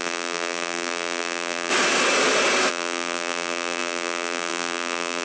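Wagner Control Pro 250M airless paint sprayer running, its pump forcing a thin jet of water out of the bare hose end into a plastic bucket: flushing the paint out of the sprayer to clean it. A steady hiss and motor noise with a faint high whine.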